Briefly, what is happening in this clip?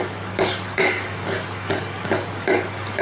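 Kitchen knife chopping garlic on a plastic cutting board.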